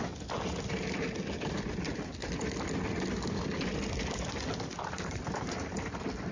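Footsteps and the wheels of a loaded cart crunching and rattling over a gravel trail, a steady crunch scattered with small irregular clicks.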